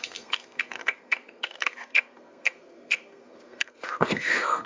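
A dachshund chewing and biting at a silicone finger toothbrush while its teeth are brushed: a run of short, sharp clicks and crunches, then a brief high whine falling in pitch about four seconds in.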